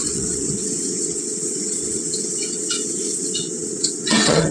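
Kitchen handling sounds over a steady low background hum: a few light taps, then one louder knock or clink near the end.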